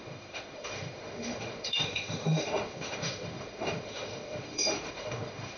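Clinks and knocks of a glass instant-coffee jar, a spoon and mugs being handled while making instant coffee, with two sharper clinks about two seconds and five seconds in.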